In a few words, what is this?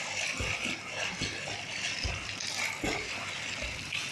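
swimmer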